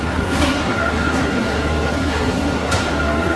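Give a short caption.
Yamaha Tracer 900's three-cylinder engine idling steadily through an aftermarket Termignoni slip-on exhaust, with a few light clicks.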